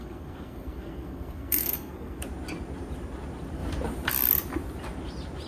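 Ratchet wrench clicking in two short bursts, about 1.5 and 4.2 seconds in, with a few lighter clicks between, as it is swung back while the engine is turned over by hand to pull the new fuel pump chain through.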